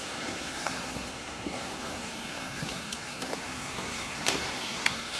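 Steady background hiss of a workshop, with a few faint, light clicks.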